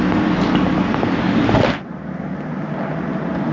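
Road traffic on the street outside, a steady rushing noise with a low hum, cut off suddenly about halfway through. After it there is quieter room tone.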